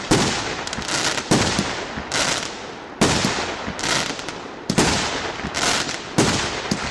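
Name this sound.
firework cake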